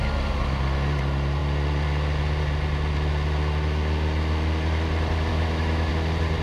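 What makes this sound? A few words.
motorcycle engine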